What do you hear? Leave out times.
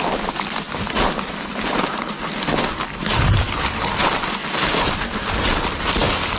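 Irregular crunching and rustling of footsteps on a gravel track covered in dry fallen leaves, with no clear steady rhythm.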